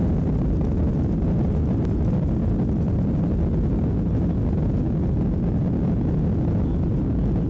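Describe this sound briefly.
Boeing 737 airliner's jet engines running steadily, heard inside the cabin as a loud, even low rumble with no change in pitch.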